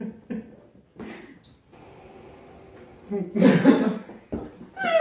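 Men laughing with short breathy bursts, a loud cough about three and a half seconds in, and a pitched laugh sliding down near the end.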